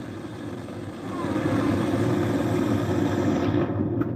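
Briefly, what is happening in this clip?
Screwdriver clicking, tapping and scraping on a dismantled car alternator's metal housing, over a steady mechanical drone.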